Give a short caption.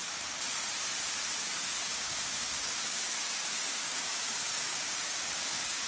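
Waterfall spilling in thin streams down a broad sloping rock face: a steady, unbroken rush of falling and splashing water, mostly a bright hiss with little deep rumble.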